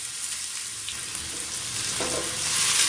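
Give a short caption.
Fennel seeds and whole spices in hot oil in a steel pot give a few faint pops.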